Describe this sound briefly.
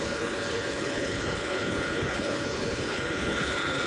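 Wahl electric hair clipper buzzing steadily as it cuts short hair on the side of the head, blending out the line left by the zero setting in a fade.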